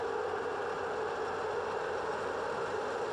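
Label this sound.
locomotive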